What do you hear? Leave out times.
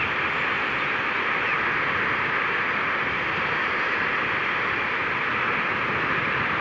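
Steady rush of white water through river rapids.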